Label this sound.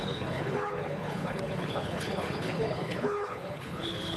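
traffic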